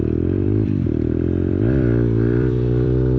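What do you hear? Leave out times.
Kawasaki KLX110 pit bike's small single-cylinder four-stroke engine running while riding, the revs rising and falling a few times as the throttle is worked.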